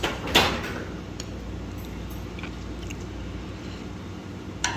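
Utensils clicking on a ceramic dish as food is laid on a kimchi leaf: a sharp click about half a second in, a few faint ticks, and another sharp click near the end.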